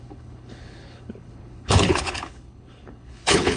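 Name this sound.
coffee maker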